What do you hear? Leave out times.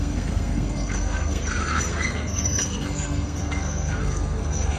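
Ambient sound of a residential lane while moving through it: a low steady hum underneath, with scattered short high-pitched chirps and a few brief knocks.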